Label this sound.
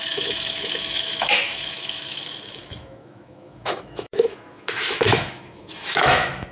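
electric motor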